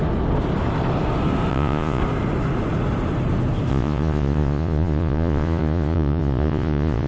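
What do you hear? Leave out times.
Riding a motor scooter in busy city traffic: the scooter's engine runs steadily amid a continuous rumble of other motorbikes and cars on the road.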